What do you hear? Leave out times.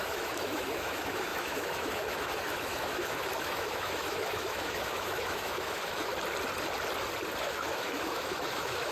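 Shallow river water flowing steadily over a low weir of stacked river stones that sits just below the surface, rippling and rushing over the rocks.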